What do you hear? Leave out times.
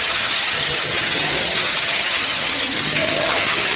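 Water pouring down from above and splashing into a concrete storm-drain chamber: a steady, loud rush, with a low, indistinct murmur underneath.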